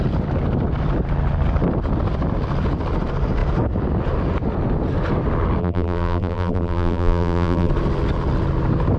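Helicopter running steadily with its rotor beat, heard from on board with wind buffeting the microphone.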